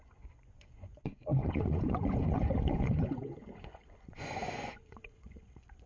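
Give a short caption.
Scuba diver breathing through a regulator underwater: a short hiss on each inhale.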